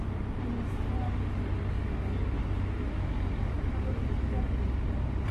Poznan, Jerzyce district, express tram line - approaching downtown
trams slow down here and take several strong turns, constructions site clanks out of the window.
Poznań, Poland, 18 July 2012, 11:01